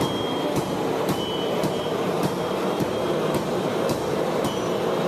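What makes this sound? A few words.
hammer on anvil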